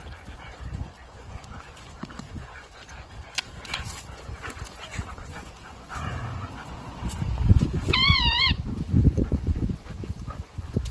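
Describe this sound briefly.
Shepsky puppies playing.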